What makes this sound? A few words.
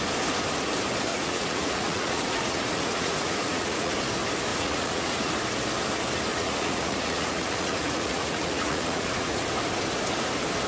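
rain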